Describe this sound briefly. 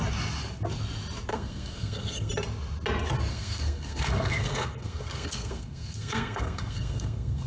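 Engine hoist lowering a Chevy 350 crate engine into a pickup's engine bay while a pry bar works it toward the mounts: scraping with irregular knocks.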